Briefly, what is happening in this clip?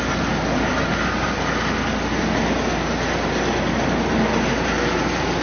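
Marx 666 toy steam locomotive with a double-reduction motor running steadily on three-rail tin track while pulling eight passenger cars, a continuous whir and rumble of motor and wheels on metal rail.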